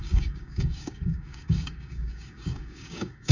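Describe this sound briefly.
Trading cards being flipped through by hand, cardstock sliding and tapping against the stack.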